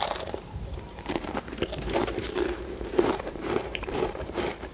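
A bite into a Pringles paprika potato crisp, one sharp crunch just after the start, then steady crunchy chewing about two strokes a second, close to the microphone.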